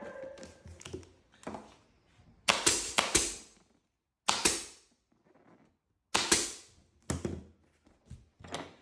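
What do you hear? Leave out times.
Pneumatic upholstery staple gun driving 6 mm staples through a vinyl seat cover into a plastic motorcycle seat base. There are about a dozen sharp shots at irregular intervals, with quieter scuffing of the cover being handled between them.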